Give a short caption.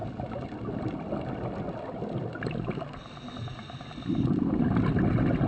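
Muffled underwater rushing and gurgling of scuba regulator exhaust bubbles, heard through a camera housing.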